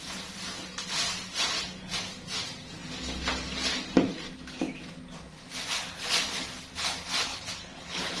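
Dry straw bedding rustling as it is dropped by hand into a plastic crate and gathered off the floor: a string of short rustles, with two light knocks about halfway through.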